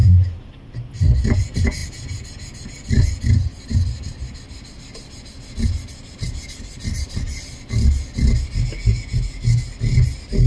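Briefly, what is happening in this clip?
Steel kanna (Japanese plane) blade rubbed back and forth on a wet Japanese natural whetstone, a Tajima stone.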